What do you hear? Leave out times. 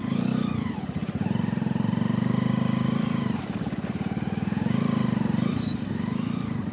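Motorcycle engine running while riding slowly, its pitch rising and falling repeatedly as the throttle is opened and eased off.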